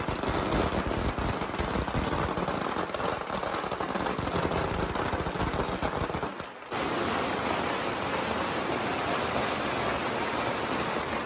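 A long string of Chinese firecrackers going off in a rapid, unbroken crackle of sharp bangs. The din dips briefly just before seven seconds in, then carries on.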